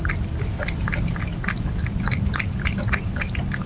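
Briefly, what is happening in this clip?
A cat lapping chicken broth from a bowl.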